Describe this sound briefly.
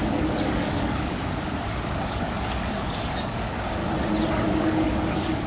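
Steady low rumble of a distant motor engine.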